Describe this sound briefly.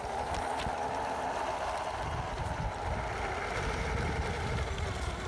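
Electric motor and gears of a ZP1001 radio-controlled crawler truck whining as it drives under load, towing a loaded trailer.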